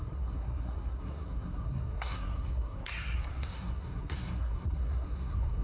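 Snooker cue striking the cue ball, followed by a few sharp clicks of balls hitting each other and the cushion, the loudest about a second after the strike. A steady low hum runs underneath.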